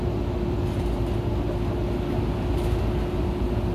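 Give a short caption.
Cabin sound of an Isuzu KL-LV280N1 city bus under way: a steady low rumble of engine and road noise.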